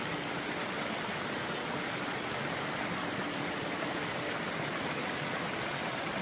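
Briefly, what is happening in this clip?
Shallow mountain creek running over rocks and small boulders: a steady rush of water.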